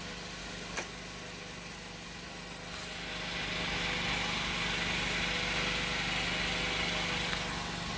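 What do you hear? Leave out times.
Rocker switches on a generator transfer switch snapping over one at a time, about ten sharp clicks in all, as the house circuits are moved off generator power one by one. Under them a Champion inverter generator runs steadily.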